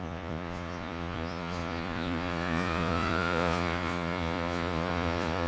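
Single-deck city bus driving past, its engine and road noise swelling to loudest about halfway through, with a faint whine that rises and then falls as it goes by.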